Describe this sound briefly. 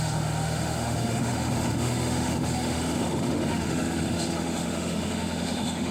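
Motorcycle engine running at a steady pitch.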